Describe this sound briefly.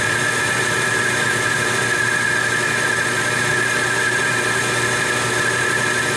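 Metal lathe turning a 316 stainless steel bar, taking a 50-thousandths roughing cut.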